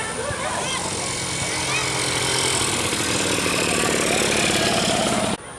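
A motor engine runs with a rapid, even pulse, growing louder over a few seconds, then cuts off abruptly near the end, over the voices of people nearby.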